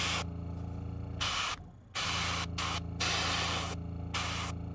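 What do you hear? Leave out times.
Airbrush spraying thin red paint in a run of short hissing bursts of air, stopping and starting as the spray is traced over a miniature. A steady low hum sits under the bursts and drops out when the spraying pauses.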